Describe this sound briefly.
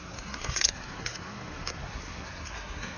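Street traffic noise, a low steady hum of passing cars, with scattered clicks and taps.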